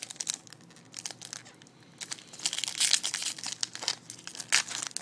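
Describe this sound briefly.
Foil wrapper of a 2012 Bowman baseball card pack crinkling and tearing as it is opened by hand, in a run of rustles and rips.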